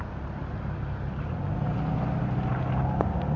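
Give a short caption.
Street traffic on wet pavement.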